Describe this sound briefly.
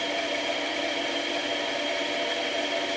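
Steady whirring hum: an even hiss with a few constant tones running underneath, unchanging throughout.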